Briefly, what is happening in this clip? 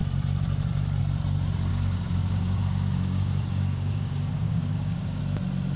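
Suzuki GSX-S1000's inline-four engine idling steadily.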